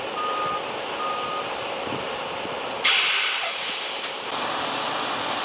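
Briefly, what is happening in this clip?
A vehicle's reversing alarm sounding three beeps.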